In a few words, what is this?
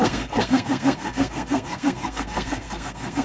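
hand saw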